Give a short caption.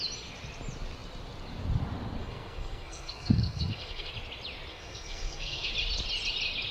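Many small birds chirping and twittering at once, a dense, continuous chorus of high calls.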